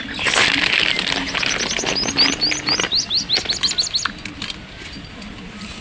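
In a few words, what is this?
grinding stone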